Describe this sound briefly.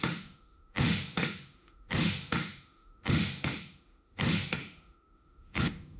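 Hammer blows on a steel pumping-unit wrist pin and its roller bearing set on a steel block used as an anvil, metal on metal.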